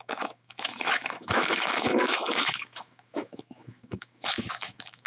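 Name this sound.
packaging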